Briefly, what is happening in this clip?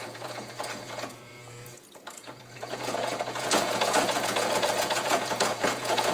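Kenmore 158.1750 zigzag sewing machine with its 1.2-amp motor, stitching a zigzag through three layers of thick webbing.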